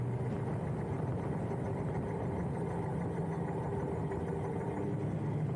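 Steady wind and road noise with a low steady hum from riding a Huck Cycles Stinger electric moped along a paved road.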